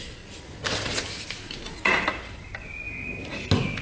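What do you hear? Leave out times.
Hands handling a knife and a fibrous cloth wrap on a workbench: scattered rustles and a few sharp knocks.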